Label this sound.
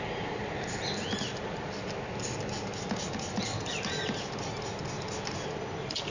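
spray bottle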